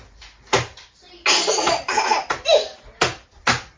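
A toddler's hand slapping a plastic high-chair tray, about five sharp slaps, with a burst of breathy child's laughter in the middle.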